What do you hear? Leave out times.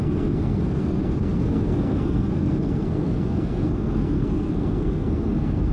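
Cabin noise of a Boeing 737-700 rolling out on the runway just after landing: a loud, steady low rumble of wheels and engines.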